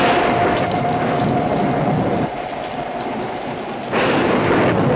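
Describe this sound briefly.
Thunderstorm on a film soundtrack: heavy steady rain with four loud thunder crashes.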